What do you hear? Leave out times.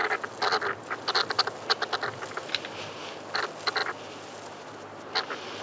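Golden-mantled ground squirrels calling as they chase and fight.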